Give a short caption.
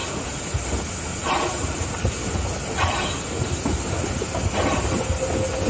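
Mason Bogie 0-6-4T steam tank locomotive running along the track, heard from inside its cab.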